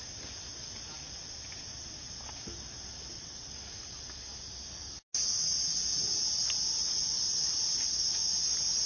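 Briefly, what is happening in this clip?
Steady, high-pitched insect chorus with a few faint clicks.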